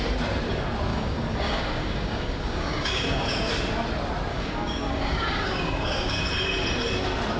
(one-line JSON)
{"title": "Eckernförder Str., Kiel, Deutschland - Bakery café in a supermarket", "date": "2017-09-11 14:00:00", "description": "Café of a bakery shop inside a supermarket, chatting and walking people, clattering dishes, beeps from the cash registers and Muzak, from the acoustic point of view not a place to feel comfortable; Binaural recording, Zoom F4 recorder, Soundman OKM II Klassik microphone", "latitude": "54.35", "longitude": "10.09", "altitude": "20", "timezone": "Europe/Berlin"}